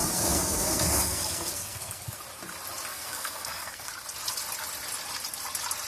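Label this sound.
dishwasher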